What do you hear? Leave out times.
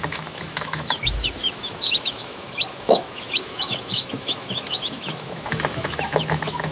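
Newly hatched chicks peeping continuously in short high cheeps under a protective broody hen.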